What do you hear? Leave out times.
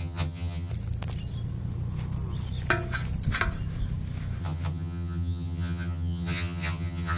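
Fish and a wet cast net being handled by hand on grass.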